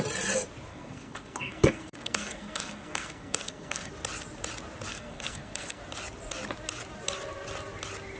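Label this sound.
knife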